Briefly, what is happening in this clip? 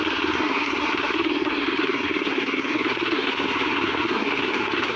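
Single-cylinder diesel engine of a two-wheel walking tractor running steadily under load, pulling a trailer, with a fast, even beat.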